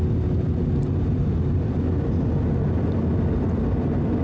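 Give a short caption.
Steady in-flight cabin noise of an Airbus A320: a loud, even rumble of engines and airflow.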